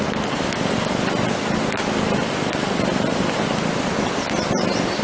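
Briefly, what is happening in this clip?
A cat licking and grooming a kitten's fur.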